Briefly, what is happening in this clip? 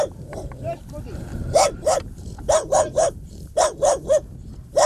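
A dog barking repeatedly.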